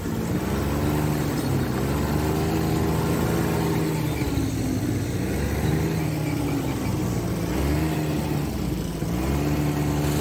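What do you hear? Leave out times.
Snowmobile engine running under way, close up from the seat. Its pitch rises and falls in slow waves as the throttle and speed change.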